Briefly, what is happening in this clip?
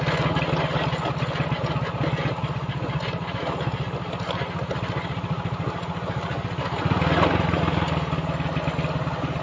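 Small motorbike engine running at low speed on a rough dirt track.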